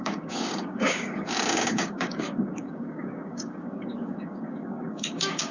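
Scattered small clicks and a brief rustling scrape about a second in, then three quick sharp clicks near the end, over a faint room hum.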